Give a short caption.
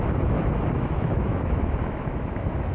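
Steady low wind rumble buffeting the microphone of a 360 camera on a moving bicycle.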